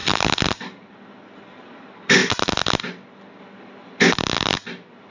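MIG welding arc crackling in three short zaps, each under a second long, as weld is built up on the top of a broken steel stud so it can be gripped and backed out of the leg casting.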